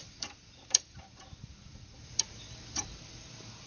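A few scattered sharp clicks from the handle controls and cable of a push mower being worked by hand, the loudest about a second in, over a faint low steady hum. The engine is not running: the owner is checking whether the shutoff linkage, which has been faulty, still works.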